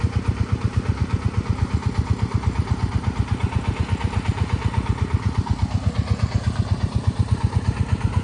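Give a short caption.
An engine running steadily with a fast, even pulse.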